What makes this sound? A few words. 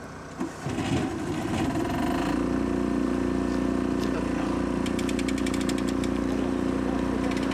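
engine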